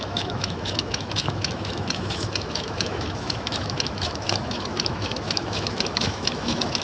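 A 16mm-scale SM32 model locomotive running along the track, giving a rapid, fairly even clicking and rattling of several clicks a second as it goes.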